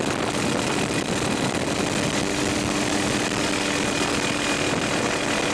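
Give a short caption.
Helicopter cabin noise in flight.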